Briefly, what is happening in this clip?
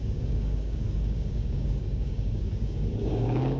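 Ford Mustang's engine running close by at low speed, a steady low rumble whose pitch rises and falls with the throttle.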